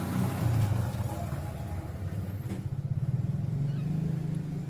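A steady low mechanical hum, like a motor running at a constant speed.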